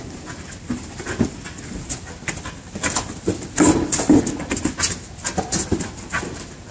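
A border collie sniffing its way along a row of search boxes, with faint short sniffs and rustles. There are two louder knocks about three and a half seconds in, as it noses a box.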